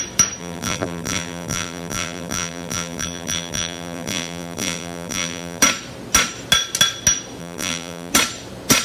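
Hand hammer striking red-hot steel on an anvil in a steady forging rhythm, about two to three blows a second, each blow ringing off the anvil.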